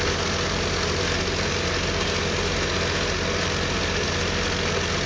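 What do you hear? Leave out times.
Coring drill rig's engine running steadily with an even, unchanging drone, while the rig pumps water through the core barrel to push out a stuck core liner.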